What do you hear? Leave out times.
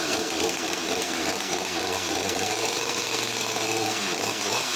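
A few faint clicks.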